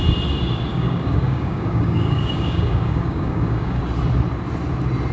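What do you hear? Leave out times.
Steady low background rumble.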